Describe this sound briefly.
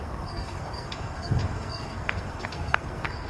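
A pair of horses trotting on sand, drawing a four-wheeled driving carriage.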